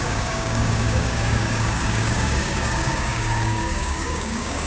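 AJM30 water booster pump running under test, a low motor hum beneath a steady rush of water.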